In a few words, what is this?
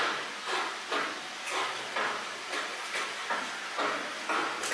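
TV speaker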